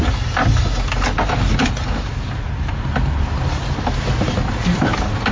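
Scattered plastic clicks, knocks and rubbing as an aftermarket Android head unit is pushed and fitted into a van's dash opening, with its wiring pressed in behind it, over a low steady rumble.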